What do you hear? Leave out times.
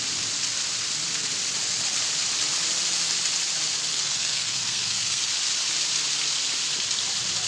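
Heavy rain pouring down onto a flooded street: a loud, steady hiss.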